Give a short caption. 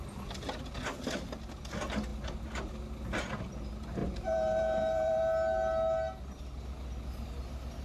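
Diesel engines of a crawler excavator and a loaded dump truck running steadily.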